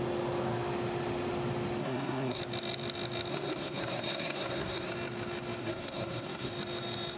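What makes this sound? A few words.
bandsaw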